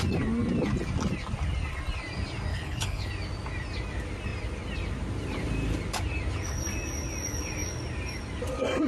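Small birds chirping over and over in the background over a low steady hum, with a few sharp clicks and a brief louder knock near the end.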